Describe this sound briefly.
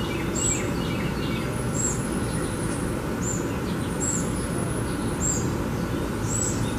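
Juvenile red-bellied woodpecker begging: short, high-pitched calls repeated over and over, the call of a hungry fledgling asking to be fed, over a steady background hiss.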